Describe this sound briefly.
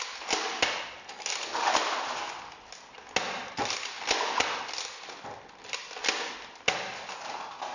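A Nerf foam-dart blaster firing again and again, a sharp clack and pop with each shot, with foam darts landing on a tile floor.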